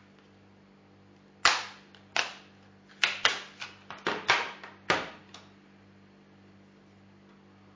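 A Samsung phone's plastic back cover being prised off, its retaining clips snapping loose in a run of about eight sharp clicks over some four seconds, the first the loudest.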